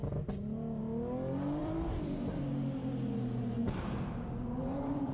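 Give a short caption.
Tuned Infiniti G37 sedan's 3.7-litre V6 with a full single-exit aftermarket exhaust, heard from inside the cabin while driving: the engine note climbs in pitch under throttle, drops, and climbs again several times, with steadier held stretches between.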